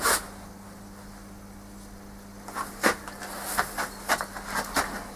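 Steady low electrical hum of woodturning workshop machinery, with a knock about half a second in and then a run of sharp clicks and knocks from tools and the lathe being handled.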